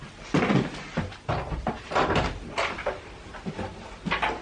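Indian fruit bat (Pteropus giganteus) chewing a piece of orange: a string of short, irregular chewing sounds, about eight in all.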